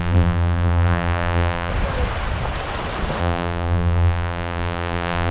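Small waves breaking and washing up over a sandy shore in shallow surf, with wind buffeting the microphone as a steady low rumble.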